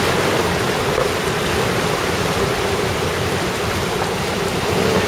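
Steady rush of rough sea and breaking surf, the waves raised by a typhoon's outer circulation, with one brief tick about half a second in.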